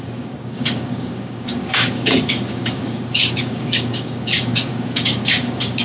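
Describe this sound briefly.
A dog getting down from the kitchen counter.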